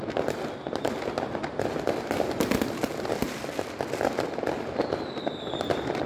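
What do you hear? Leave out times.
A dense, continuous barrage of fireworks: many bangs and crackles overlapping without a break, with a few short whistles through it.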